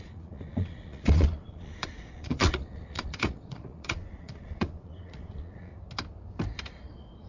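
About a dozen sharp, irregular clicks and knocks from a Jeep Grand Cherokee WJ steering column's tilt mechanism as the rebuilt tilt lever is worked, the mechanism latching and releasing.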